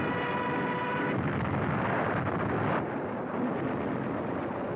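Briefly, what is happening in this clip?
Loud battle noise of engines and blasts.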